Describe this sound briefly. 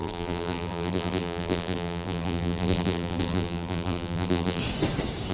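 A 15-car E217-series electric train pulling out and gathering speed.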